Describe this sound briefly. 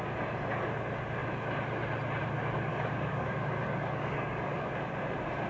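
Freight train hauled by 2TE10 two-stroke diesel locomotives rolling past.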